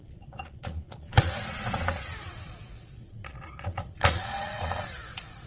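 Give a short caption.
Cordless drill-driver backing screws out of an Xbox Series X's metal shield and power supply.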